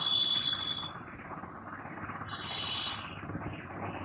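Saree fabric rustling as it is unfolded and handled, with two brief steady high-pitched squeals: one in the first second and one about two and a half seconds in.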